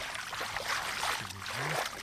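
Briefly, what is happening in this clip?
Hands sloshing and churning through shallow muddy water, groping in the mud and weeds for catfish.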